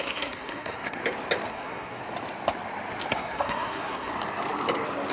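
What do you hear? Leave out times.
Hammer and flat pry bar knocking and prying at asphalt shingles and roofing nails around the base of a rooftop package unit, in several bursts of sharp knocks and clicks. Between the bursts runs a steady rushing noise.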